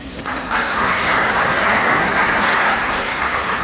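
Audience applauding: a dense patter of clapping that builds within the first second and tapers off near the end.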